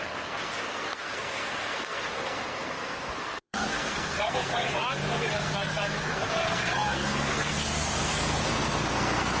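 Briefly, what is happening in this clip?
Street traffic: car engines running and shifting in pitch as vehicles move off, with people talking.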